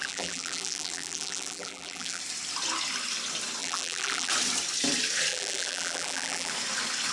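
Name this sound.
kitchen tap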